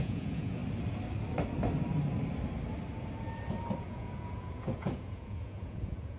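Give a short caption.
Chikuho Electric Railway tram car 5001 running past at close range.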